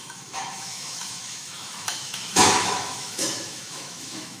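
Spoon and fork scraping and tapping on a plate while eating, a few short scrapes with one louder scrape about two and a half seconds in.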